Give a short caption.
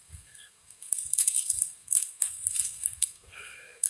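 Small dry twigs being snapped and broken by hand, a run of sharp cracks and crackles with some rustling. The snapping comes in two busy spells.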